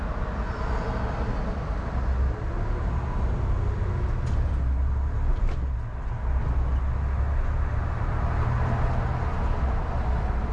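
Car driving on a city street: a steady low rumble of engine and road noise with tyre hiss.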